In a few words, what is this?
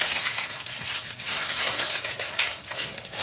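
plastic bag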